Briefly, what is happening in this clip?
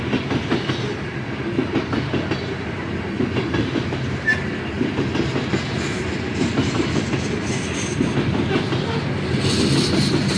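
BNSF coal train's cars rolling past a level crossing.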